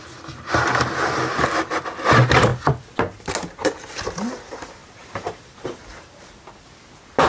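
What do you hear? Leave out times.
Handling noise from a cardboard kit box and the thin laser-cut plywood sheets inside: rustling and sliding scrapes as the sheets come out.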